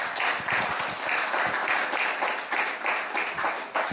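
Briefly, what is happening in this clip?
A small congregation applauding.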